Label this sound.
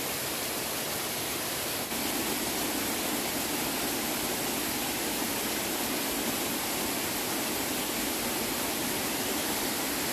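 stream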